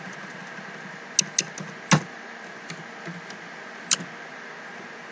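Computer keyboard keystrokes, a few separate sharp clicks at irregular intervals, the loudest a little under two seconds in, over a faint steady hiss.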